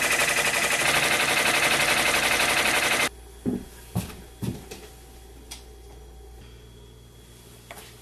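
Brother multi-needle embroidery machine stitching at speed, a rapid, even chatter of needle strokes that stops abruptly about two and a half seconds in. A few light knocks and clicks follow.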